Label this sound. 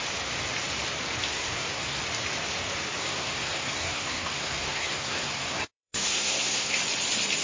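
rain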